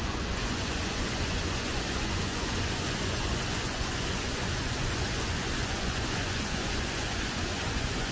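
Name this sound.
waterfall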